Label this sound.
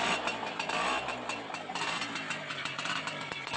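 moped engine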